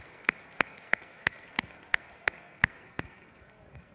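Steady hand claps close to the microphone, about three a second, over softer audience applause that dies away. The claps stop about three seconds in.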